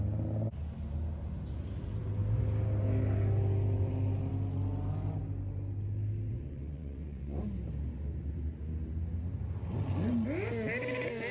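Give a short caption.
Deep, steady rumble of car engines and exhausts.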